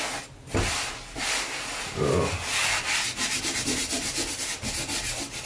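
Hands kneading and pushing cookie dough across a floured wooden board, a dry rubbing sound. There is a knock on the board about half a second in, and a quick run of short rubbing strokes in the second half.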